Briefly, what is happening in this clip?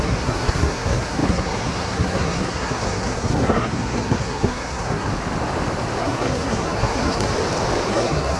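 Whitewater rapids rushing steadily around a raft, with wind buffeting the microphone.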